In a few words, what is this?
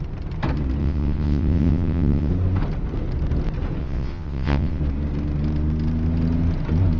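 car engine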